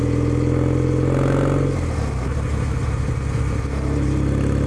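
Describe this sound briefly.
Kawasaki W650's air-cooled parallel-twin engine running under way through a POSH W1 aftermarket full exhaust, its pitch stepping down and climbing back up several times as the engine speed changes.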